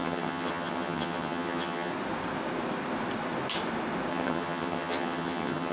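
Steamed blue crab shells being cracked and picked apart by hand: a scatter of sharp snaps and clicks, the loudest about three and a half seconds in, over a steady background hum.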